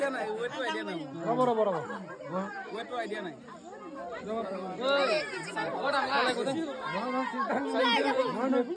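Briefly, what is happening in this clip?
People talking over one another in a group: chatter throughout.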